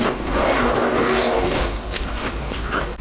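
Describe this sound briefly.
Close-miked crunching of a mouthful of powdery freezer frost, a rapid run of sharp crunches.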